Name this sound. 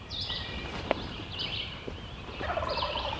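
wild turkey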